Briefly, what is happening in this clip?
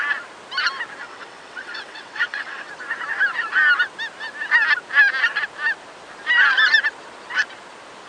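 Greater white-fronted geese calling in quick, overlapping honks.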